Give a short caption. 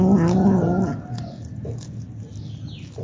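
Kitten growling possessively over the mouse it is eating.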